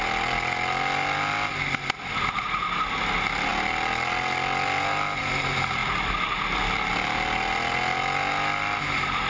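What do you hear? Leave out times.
Outlaw racing lawnmower engine running hard under racing laps, heard from on board the mower.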